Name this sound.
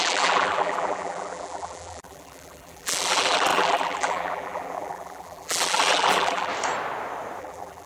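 rifle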